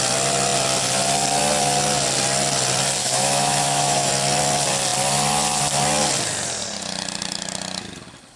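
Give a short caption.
Gas string trimmer spinning .080 line runs at full throttle through thick, tall grass along a border. Its pitch wavers as the grass loads the line.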